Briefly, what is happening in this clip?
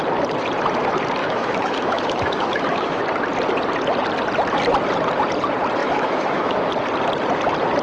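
Steady sound of a running stream, water flowing and trickling without a break.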